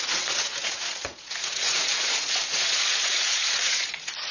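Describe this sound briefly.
Packaging of a gel polish kit crinkling and rustling as it is unwrapped and opened, in irregular bursts.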